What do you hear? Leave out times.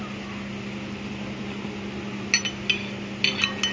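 Metal fork clinking against a ceramic plate.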